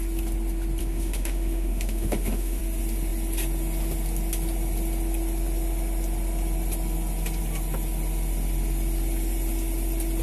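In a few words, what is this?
boat engine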